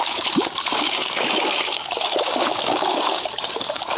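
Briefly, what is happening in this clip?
Water pouring and splashing through the mesh of a fishing keepnet as it is hauled out of a lake, with a catch of roach thrashing inside it.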